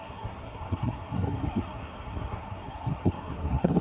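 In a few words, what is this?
background noise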